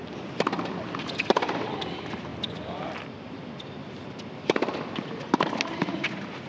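Tennis ball struck by racquets in a rally on a hard court, a sharp pop roughly every second with a lull in the middle, over a faint steady background.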